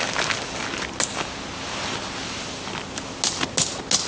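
Tent-body clips snapping onto the tent pole: a single click about a second in, then two sharper snaps close together near the end.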